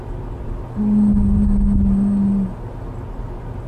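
A woman's closed-mouth hum, a steady 'mmm' on one pitch held for about a second and a half, starting about a second in.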